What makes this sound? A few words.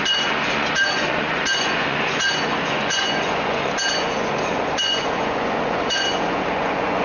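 crossing bell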